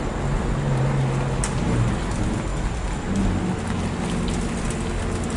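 Pagani supercar engine running at idle: a steady low rumble whose pitch shifts a little, with a few faint ticks over it.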